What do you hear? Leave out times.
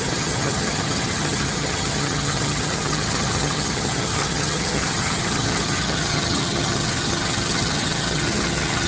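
Ferrari 95RS tractor's 40 hp Lombardini diesel engine running steadily under load, driving a tractor-mounted brush-cutter through grass and weeds.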